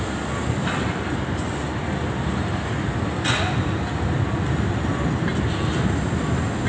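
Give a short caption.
Steady low rumble of heavy crane machinery running during a lift.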